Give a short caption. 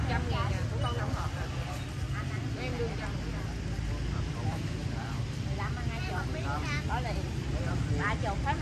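Busy street-stall ambience: voices of several people talking at once over a steady low rumble of road traffic.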